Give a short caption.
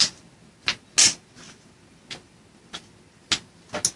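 Irregular sharp clicks and taps from something off-camera. Some come in quick runs of several, others singly with gaps between.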